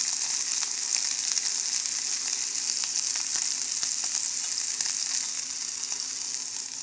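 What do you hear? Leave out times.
Beef steaks searing in hot oil in a frying pan.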